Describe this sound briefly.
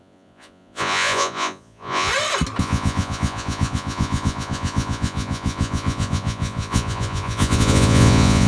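Gravely Pro Master 50's Kohler K341 16 hp single-cylinder engine starting after a short burst of cranking and chugging at a slow, loping idle.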